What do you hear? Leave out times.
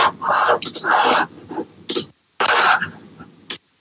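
A man's breaths close to a headset microphone.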